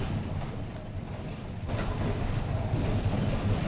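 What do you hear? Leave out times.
Melbourne E-class tram running along its track, heard inside the passenger cabin.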